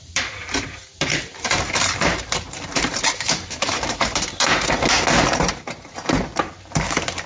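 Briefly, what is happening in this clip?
Stiff clear plastic blister packaging crackling as it is pried open, among irregular sharp clicks and clinks of small metal air-hose fittings being pulled out and set down on the bench.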